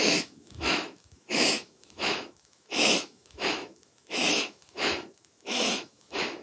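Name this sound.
breathing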